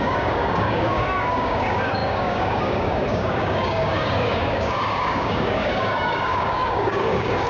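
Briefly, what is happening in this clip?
Basketball bounced on a hardwood gym floor at the free-throw line, over steady chatter and raised voices from the crowd in a large, echoing gym.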